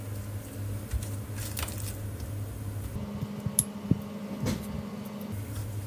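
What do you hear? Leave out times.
Soft, wet handling of napa cabbage leaves and raw pork belly slices being layered on a wooden cutting board.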